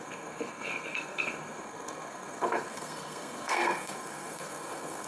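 An aluminium pressure cooker being shifted on a stove by its handle: a few light clinks, then one sharp metal knock a little past halfway.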